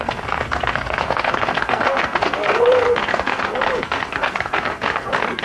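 Audience applauding at the close of a card trick, dense clapping throughout, with a couple of brief voices calling out through it about two and a half and three and a half seconds in.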